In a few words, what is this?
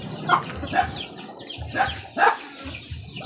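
chicken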